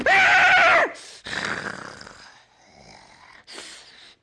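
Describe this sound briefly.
A person voicing a creature screech for a toy monster.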